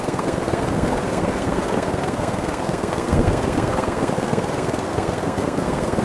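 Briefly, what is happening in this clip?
Wind buffeting the microphone: a steady low rushing noise.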